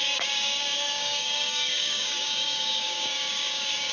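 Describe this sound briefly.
Blade Nano QX micro quadcopter's four tiny coreless motors and propellers whining as they start up and run steadily in flight, the pitch wavering up and down as it manoeuvres. A few sharp clicks stand out.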